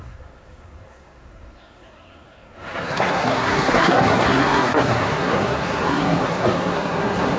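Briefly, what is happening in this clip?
Water rushing and splashing as a 4WD wades through a flowing, flooded creek crossing.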